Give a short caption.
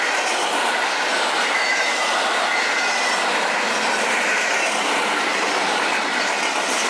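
A BNSF freight train's cars roll steadily past close by, their wheels clattering over the rail joints with a thin, high-pitched wheel squeal running through the noise.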